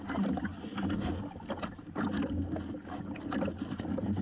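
A boat's dive ladder knocking and rattling against the hull as a diver grips it and climbs, with irregular sharp knocks over a steady low hum of wind and water.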